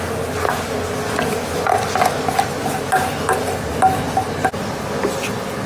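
A wooden spatula tapping and scraping against a steel vessel as cooked rice is knocked out of it into a pan: a run of sharp taps between about a half and four and a half seconds in, several with a short metallic ring. A faint steady hiss lies underneath.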